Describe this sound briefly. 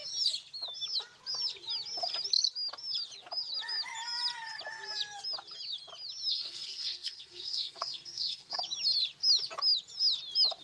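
A brood of baby chicks peeping continuously, many short, high, downward-sliding peeps overlapping.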